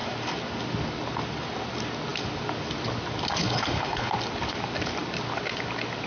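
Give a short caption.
A dog chewing and gnawing a raw meaty bone, with irregular cracks and clicks of teeth on bone.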